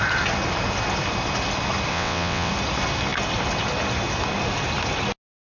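Steady outdoor background noise with a low rumble and a few faint sharp ticks. It cuts off abruptly to silence near the end.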